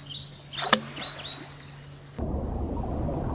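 Small birds chirping, with one sharp click about half a second in. About two seconds in this cuts off suddenly, and a steady, muffled low rumble follows, as picked up by a camera underwater.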